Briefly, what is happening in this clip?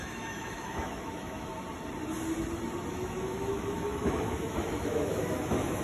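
Meitetsu 6000-series electric train pulling out and accelerating past along the platform. The traction motors whine, rising in pitch, over wheels rumbling and clacking on the rails, and the sound grows louder as the cars go by.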